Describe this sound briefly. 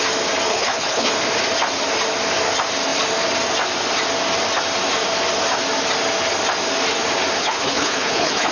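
Envelope making machine, Model 820, running at speed.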